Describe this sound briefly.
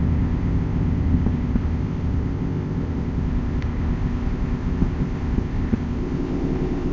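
Motorcycle engine running under way, its note rising and falling with throttle and gear changes, over a steady low rumble of wind noise.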